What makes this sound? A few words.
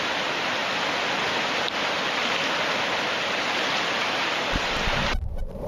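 river rapids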